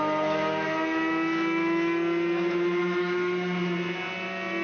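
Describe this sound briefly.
Stepper motors of a small hobby CNC machine driving its axes through a spiral path: a steady whine of several tones that glide slowly up and down in pitch as the axis speeds change.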